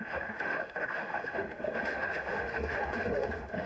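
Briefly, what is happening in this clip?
Steady rush of water and wind around a small sailing dinghy under way, with frequent small slaps and knocks against the hull and a steady high tone running through the noise.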